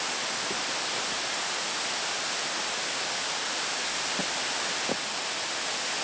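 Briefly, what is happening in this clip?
Steady rushing of a waterfall in winter.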